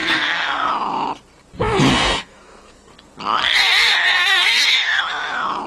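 A Scottish Fold cat yowling in threat: a long drawn-out yowl that fades about a second in, a short harsh burst about one and a half seconds in, then a second long yowl with a wavering pitch that tails off near the end.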